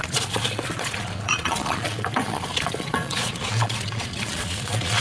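Hands massaging marinade into raw whole chickens in a metal bowl: wet squelching and rubbing with a few sharp clinks and knocks against the bowl, the loudest about one and a half and two and a half seconds in, over a steady low hum.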